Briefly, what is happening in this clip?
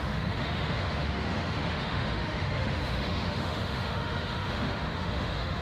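Union Pacific freight train of autorack cars rolling past close by: a steady, unbroken noise of steel wheels running on the rails.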